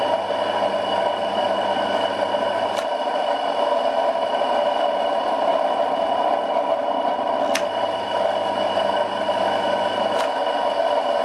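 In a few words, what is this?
electric motor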